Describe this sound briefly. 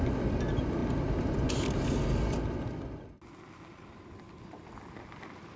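Water pouring over a wide low dam spillway: a loud, steady rush that changes in level several times.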